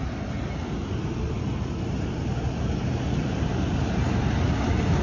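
Kartar Crop Cruiser combine harvester running as it cuts ripe paddy: a steady low drone of engine and threshing gear that grows gradually louder as the machine comes closer.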